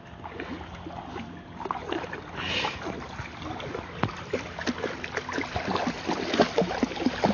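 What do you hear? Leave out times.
Beagles splashing and sloshing as they paddle and wade through shallow stream water.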